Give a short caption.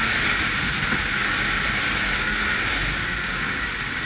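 A Ski-Doo 800 snowmobile's two-stroke twin engine runs under way along with the rattle of the track, its engine speed rising and falling with the throttle.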